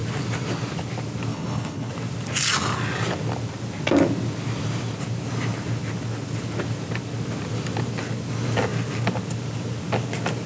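Hands fitting a Sena 30K helmet speaker and its wire into a motorcycle helmet: faint handling rustles and small clicks, a short rasp about two and a half seconds in, and a sharp click a second and a half later that is the loudest sound.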